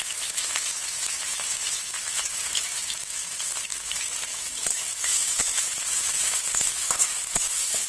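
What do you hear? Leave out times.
Sliced onions frying in hot mustard oil in a metal kadai: a steady high sizzling hiss with many small crackles and clicks as they are stirred.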